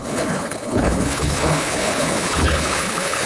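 Small engine of a toy remote-control car buzzing steadily as it drives, louder from about a second in, with a brief swoosh near the end.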